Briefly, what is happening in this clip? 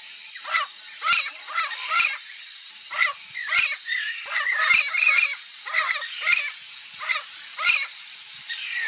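A busy chorus of wild songbirds calling and singing, many short notes overlapping in quick succession with a few brief lulls.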